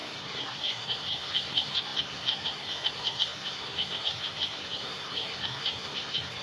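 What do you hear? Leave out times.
Night chorus of frogs and insects.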